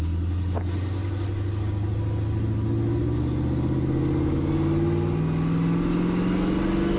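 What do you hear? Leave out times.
LS-swapped car's V8 engine pulling through the gears of a manual gearbox, heard from inside the cabin. The engine pitch climbs under acceleration and drops back at each upshift, several times, with a stretch of steady cruising in between.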